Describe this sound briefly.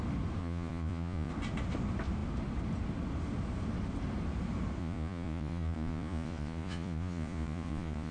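Cabin noise of an N700-series Shinkansen running at speed: a steady deep rumble from the running gear and rails.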